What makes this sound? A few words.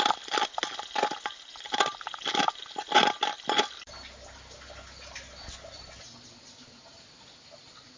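water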